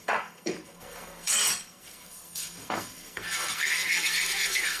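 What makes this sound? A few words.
stirring pan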